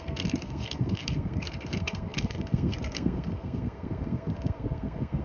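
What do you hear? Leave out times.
Steady low, fluttering rumble with a faint steady hum underneath.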